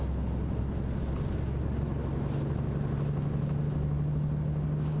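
A heavy lorry's diesel engine running steadily under way, heard from inside the cab, with road noise underneath. The engine note rises a little about halfway through and then holds.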